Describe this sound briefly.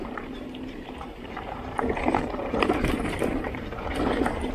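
Commencal Meta mountain bike rolling over a rocky dirt trail: a constant clatter of frame, chain and tyres on stones and roots, with a steady buzz that fits the rear hub freewheeling while coasting.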